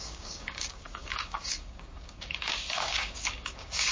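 Sheets of paper rustling and crinkling as printed letters are handled, in short irregular rustles that grow louder in the second half.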